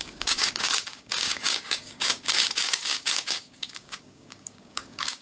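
Master Morphix, a pyramid-shaped 3x3 plastic shape-mod puzzle cube, being turned by hand: a run of quick plastic clicks and scrapes that thins out near the end. Its outer layers are dry and unlubricated, which gives the turning a scratchy, sandpaper-like feel.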